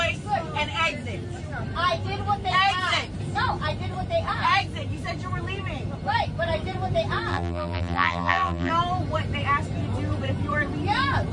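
Speech: voices arguing, one telling another to lower her voice and exit. Under it runs the steady low hum of the airliner cabin.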